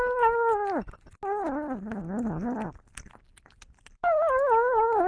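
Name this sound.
animal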